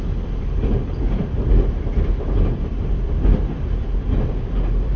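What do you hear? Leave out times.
Running sound inside a JR Central 383 series electric limited-express motor car: a steady heavy rumble of wheels on rail with many short clicks and knocks, and the whine of its Toshiba GTO inverter and traction motors.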